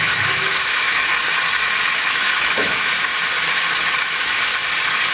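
Surgeonfish pieces frying in a pan of oil, with a loud, steady sizzle.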